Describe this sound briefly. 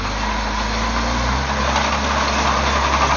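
Komatsu D20P bulldozer's diesel engine working continuously.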